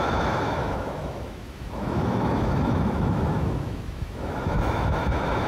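A woman's slow, faint sleep breathing close to the microphone, about three long breaths, each a soft rise and fall of air.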